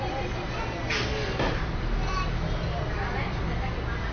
In the restaurant, Sony PCM D50 + Soundman OKM II